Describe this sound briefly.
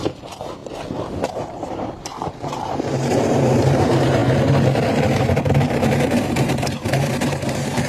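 Gloved hands scraping and scooping thick freezer frost from the inside of a chest freezer.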